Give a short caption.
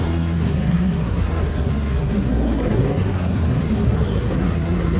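ATV engines running and revving.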